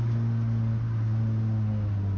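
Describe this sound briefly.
A tuner race car's four-cylinder engine at low revs, heard from inside the cabin while it runs slowly under a caution flag.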